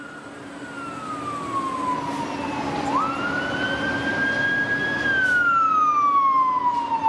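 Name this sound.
fire engine siren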